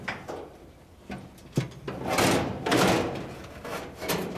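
Dryer front bulkhead scraping and clunking against the cabinet and drum as it is worked into place: a string of short scrapes and knocks, the loudest at the very end.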